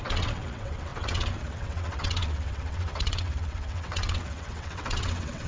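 Modified Ford 3600 tractor's engine idling through a tall vertical exhaust stack: a deep, steady rumble with a sharper hiss about once a second.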